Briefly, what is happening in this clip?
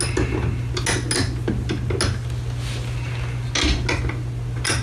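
Scattered clicks and knocks of hard parts being handled as a rifle upper receiver is set into a bench vise's receiver block.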